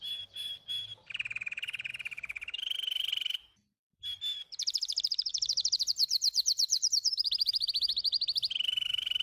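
A red-headed canary singing: a run of short repeated notes, then fast trills that shift to a new pitch every second or two. There is a half-second break a little before the midpoint.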